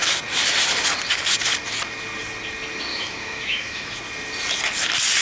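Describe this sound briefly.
Paper and card pages of a handmade spiral-bound recipe book being handled and turned: irregular rustles and crinkles.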